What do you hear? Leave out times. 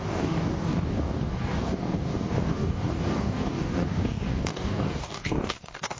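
DJI Phantom 2 quadcopter's electric motors and propellers buzzing steadily, heard from the GoPro mounted on the drone itself.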